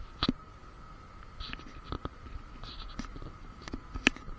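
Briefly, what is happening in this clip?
Cabin noise inside a running C851E metro train (Alstom Metropolis): a steady rumble with a constant whine, broken by scattered sharp clicks and knocks.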